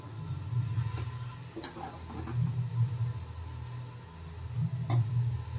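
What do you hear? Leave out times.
Metal spoon stirring rice in a pressure cooker, scraping and knocking against the pot with a few sharp clinks, over a steady low hum.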